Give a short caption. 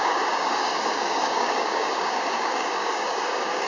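Shallow river water rushing steadily over a low line of rocks.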